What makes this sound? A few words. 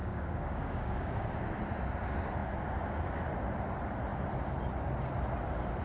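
engine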